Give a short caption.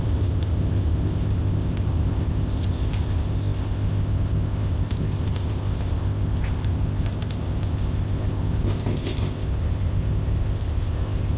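Daewoo BS106 diesel city bus heard from inside the cabin while under way: a steady low engine drone and road rumble, with a few short clicks and rattles.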